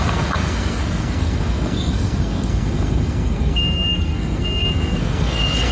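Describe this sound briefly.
DAF CF 480 tractor unit's diesel engine idling with a steady low rumble.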